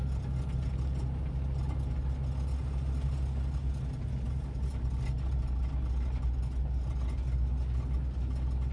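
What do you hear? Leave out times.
Vehicle engine and road noise heard from inside the cabin while driving at a steady pace: a constant low hum that hardly changes.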